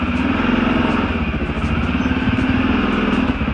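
CFMOTO CForce 500 ATV's single-cylinder four-stroke engine idling steadily.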